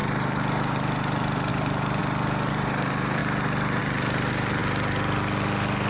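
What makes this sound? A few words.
lawn mower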